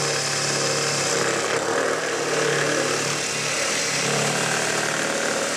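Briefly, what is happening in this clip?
Cordless drill running under load, boring a 3/8-inch hole through a jet ski's hull in long runs.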